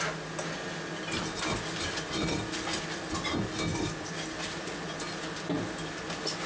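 Dumeril's monitor lizard moving over loose substrate: faint rustling and scattered sharp little clicks of claws on the ground, the loudest click about five and a half seconds in.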